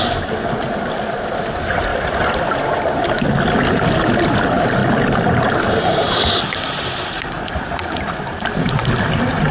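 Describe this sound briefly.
Scuba diver breathing through a regulator underwater.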